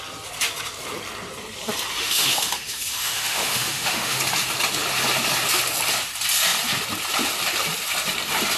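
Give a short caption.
African elephants splashing and sloshing in a shallow muddy waterhole: repeated splashes of water and mud, one after another.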